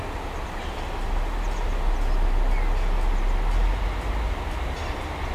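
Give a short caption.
Distant lorry towing a drawbar trailer driving along a road.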